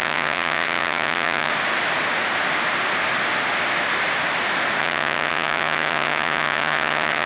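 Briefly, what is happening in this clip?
Heavy rain pouring down in a steady, even rush that neither builds nor eases.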